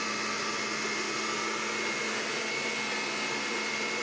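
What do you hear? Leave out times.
Countertop blender with a glass jar running steadily at a constant pitch, its motor whining as it blends spinach into a green smoothie.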